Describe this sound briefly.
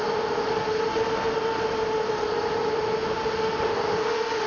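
KingKong 260 FPV racing quadcopter's brushless motors and propellers whining steadily in flight, heard from on board.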